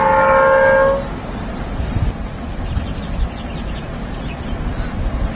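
Diesel locomotive's multi-tone horn sounding, cutting off about a second in, followed by a low rumbling haze.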